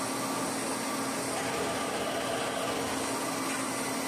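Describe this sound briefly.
Horizontal boring mill running with a drill turning in its spindle: a steady hum.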